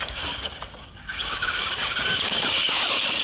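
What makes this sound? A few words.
RC car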